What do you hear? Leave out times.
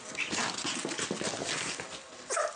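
A Chinese crested puppy playing with a long toy on carpet: scuffling and scattered clicks.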